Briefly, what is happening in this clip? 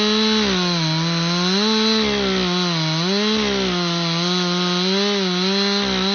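Stihl MS 362 C two-stroke chainsaw cutting old boards, its engine pitch dipping and recovering again and again under load; the bar and chain are old and badly stretched, and the chain no longer sharpens properly.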